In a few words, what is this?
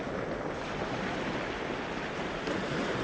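ocean waves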